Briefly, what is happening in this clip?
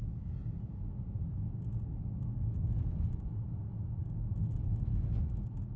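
Road noise inside a moving car's cabin: a steady low rumble of tyres and engine.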